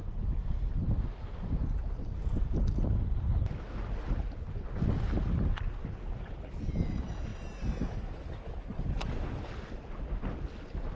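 Wind buffeting the microphone over choppy water lapping against a boat, with a few sharp clicks.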